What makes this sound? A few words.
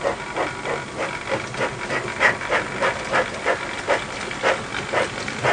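steam locomotive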